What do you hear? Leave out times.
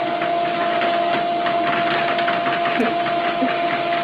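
Treadmill motor running steadily with the belt moving, a constant two-tone whine over a hum. A few light knocks come through.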